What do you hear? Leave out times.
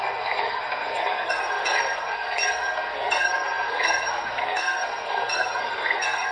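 MTH HO-scale ALCO FA-1/FB-1 model diesel locomotives running their onboard diesel engine sound through small built-in speakers.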